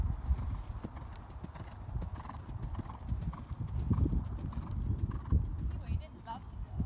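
Horse's hoofbeats at the canter on a sand arena: a run of dull, low thuds.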